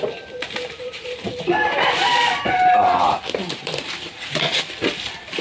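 A rooster crows once, a pitched call of about a second and a half starting near two seconds in. It is set over scattered crackles and rustles of a plastic-wrapped parcel being handled and torn open.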